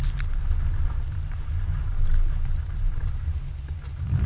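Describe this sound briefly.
Car engine running and revving up and down as the car slides on snow-covered ice, heard through a microphone mounted on the outside of the car with a heavy low rumble of wind and tyre noise.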